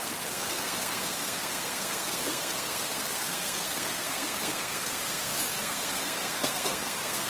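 Heavy rain pouring steadily onto a wet street, with a couple of louder taps from drops close by about six and a half seconds in.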